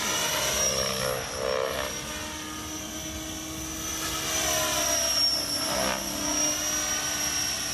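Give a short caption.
Radio-controlled model helicopter flying overhead: a steady high-pitched whine from its motor and rotor blades, swelling and fading several times as it moves back and forth.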